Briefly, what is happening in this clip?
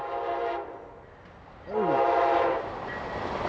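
Amtrak Coast Starlight passing at about 80 mph: the locomotive's horn gives three blasts, the last dropping in pitch as the engine goes by.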